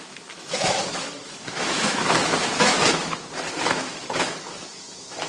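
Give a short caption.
Industrial rotating-hook lock stitch big-bag sewing machine stitching woven polypropylene bag fabric and lifting-loop webbing. It runs in short spells that start and stop several times, each with a steady humming tone.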